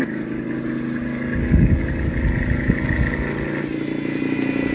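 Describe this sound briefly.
LGB side-rod diesel model locomotive running with its train, giving a steady engine-like hum with several pitched tones.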